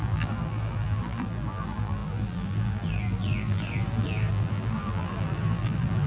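Steady low motor rumble in the background, with four quick falling chirps about halfway through and a brief hiss near the end.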